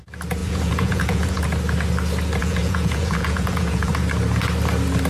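Typing on a Bebop wireless keyboard with round, typewriter-style keycaps: a quick, irregular run of light key clicks, starting just after a brief gap. A steady low hum sits underneath.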